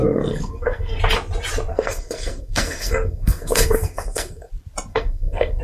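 A paper vinyl-record sleeve rustling and scraping as it is handled and the record is drawn out of it, with a run of irregular crinkles and small taps.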